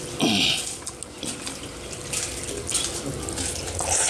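Wet mouth sounds of eating rice and dal by hand: chewing and smacking, with a louder, brief slurp about half a second in and another hissy mouthful near the end.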